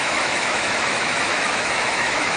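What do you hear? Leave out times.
Floodwater rushing down a street: a loud, steady noise that does not change.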